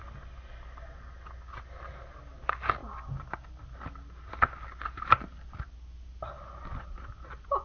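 Card-and-plastic blister packaging crackling and snapping as it is pulled apart by hand to free a toy phone, with a string of sharp clicks, the loudest about two and a half and four and a half seconds in.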